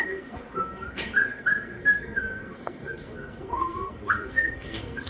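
A person whistling a casual tune in short, clear notes, some sliding up in pitch, with a few sharp clicks.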